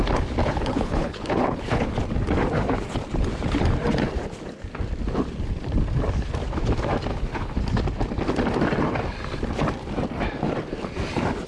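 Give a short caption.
Mountain bike riding downhill on a rough trail: wind buffeting the microphone over the running noise of the tyres, with frequent short knocks and rattles as the bike goes over bumps.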